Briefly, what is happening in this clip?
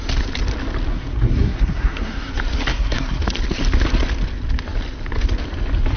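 Mountain bike riding fast down dirt singletrack: the tyres run over dirt and roots while the bike rattles and knocks with many sharp clacks. Heavy wind rumble on the microphone runs underneath.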